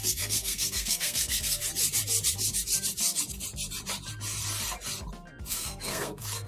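A ball of crumpled aluminium foil scrubbed rapidly back and forth along a rusty steel clamp bar, scouring off rust loosened by white vinegar. The strokes are quick and even, a little softer in the second half.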